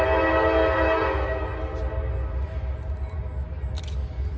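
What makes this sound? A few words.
train horn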